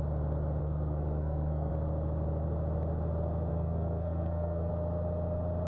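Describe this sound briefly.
Touring motorcycle cruising at a steady speed: a constant engine drone under wind and road noise.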